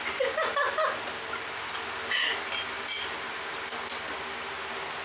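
A few short muffled vocal sounds about half a second in, then a brief rustle and scattered light clicks of things being handled, over a steady low hum.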